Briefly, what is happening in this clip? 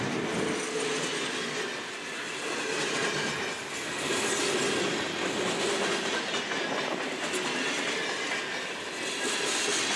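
Freight cars of a long mixed freight train rolling past close by: steel wheels rumbling on the rails with a continuous run of clicks and clacks.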